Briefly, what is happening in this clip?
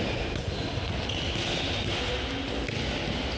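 Handballs being caught, thrown and bouncing on the sports-hall floor during passing practice.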